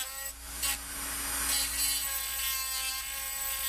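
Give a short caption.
Small high-speed rotary tool running with a steady whine as its bit grinds at the throttle plate and shaft of a four-barrel carburetor base plate. Several times the whine drops out and gives way to a rougher grinding noise as the bit bears down on the metal.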